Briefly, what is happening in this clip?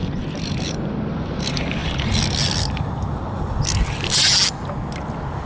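Penn spinning reel being cranked and handled in short spells, giving scraping, rustling bursts over a steady low rumble of wind on the microphone.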